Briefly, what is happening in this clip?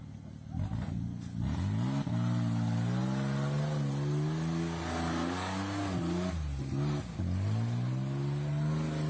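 Modified off-road 4x4's engine idling.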